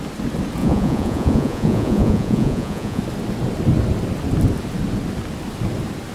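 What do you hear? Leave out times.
Steady rain falling.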